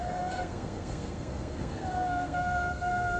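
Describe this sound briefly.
Shofar blown by hand: one long held blast that bends up slightly as it ends.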